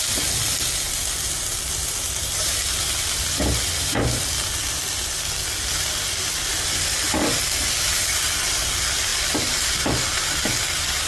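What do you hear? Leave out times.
Food sizzling in a hot frying pan.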